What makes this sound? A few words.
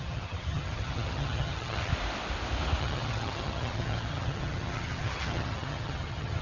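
ocean waves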